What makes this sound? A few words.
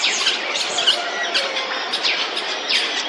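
birds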